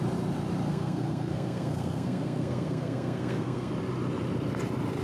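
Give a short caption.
Outdoor background of people's voices and motor-vehicle noise, steady throughout, with a few brief higher-pitched sounds over it.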